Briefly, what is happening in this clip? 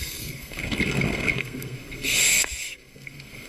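Scuba diver breathing underwater through a regulator.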